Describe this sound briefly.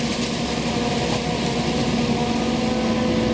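Self-propelled forage harvester chopping corn with a tractor and trailer running alongside: a steady, heavy run of diesel engines under load.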